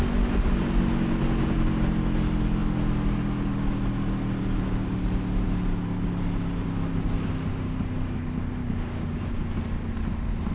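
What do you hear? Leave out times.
Motorcycle engine running under way, with wind rumble on the microphone.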